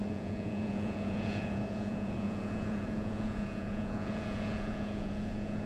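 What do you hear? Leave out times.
Large diesel engine of harvest machinery running steadily at constant speed, a loud even hum throughout.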